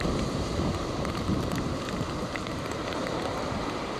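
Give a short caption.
Strong hurricane outer-band wind and rain buffeting the microphone, with waves breaking on the beach.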